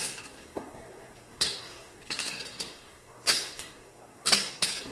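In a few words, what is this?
poker chips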